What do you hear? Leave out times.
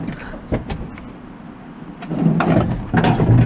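A heavy metal commercial freezer cabinet knocking, bumping and scraping as it is shoved against and into a vehicle's cargo opening. The noise comes in bouts of clustered knocks and scrapes.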